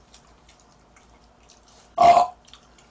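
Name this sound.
burp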